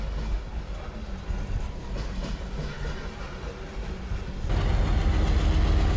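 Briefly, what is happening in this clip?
A freight train of loaded flatcars rolling past.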